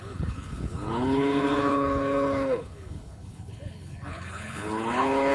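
Young Limousin bull mooing twice, two long calls of about two seconds each, the second starting about halfway through.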